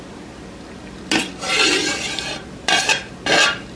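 A metal spoon scraping soft ice cream out of an ice cream maker's metal canister: a knock about a second in, a scrape, then two sharp clinks about three seconds in and another short scrape near the end.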